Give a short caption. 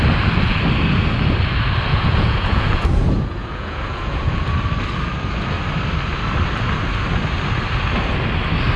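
Wind rushing over the microphone and road rumble from an electric scooter riding on city streets. The sound jumps abruptly a few times.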